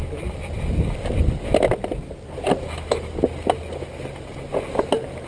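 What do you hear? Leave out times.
Wind rumbling on a chest-mounted camera's microphone as a mountain bike rolls along a rough grassy track.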